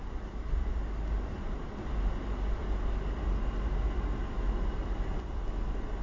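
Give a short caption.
Steady low rumble of a car driving along, heard from inside the cabin: engine and road noise with no distinct events.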